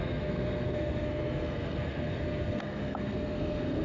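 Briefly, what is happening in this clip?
Steady rumble of road vehicles passing a level crossing and an approaching rail-works locomotive, with a steady mid-pitched hum throughout and a couple of faint clicks.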